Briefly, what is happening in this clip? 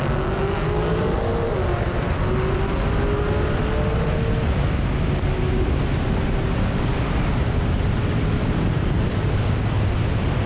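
The 1961 Buick Skylark's twin-turbo 427 cubic inch LS V8 at full throttle on a full pull.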